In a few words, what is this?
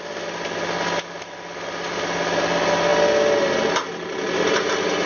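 glass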